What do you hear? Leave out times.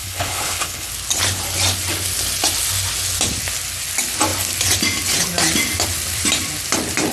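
Sliced onions sizzling in hot oil in a metal kadai, with a spatula scraping and knocking against the pan as they are stirred.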